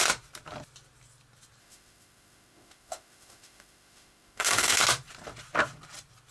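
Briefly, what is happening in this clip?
A deck of Energy Oracle cards being shuffled by hand.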